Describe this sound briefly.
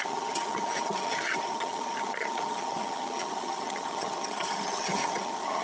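Camera handling noise: a finger rubbing and tapping on the camera body.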